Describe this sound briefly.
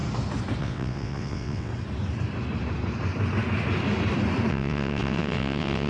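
Freight train's diesel locomotive air horn sounding for a grade crossing: a long blast, a short one, another long one and a brief final toot, over the deep rumble of the diesel engines.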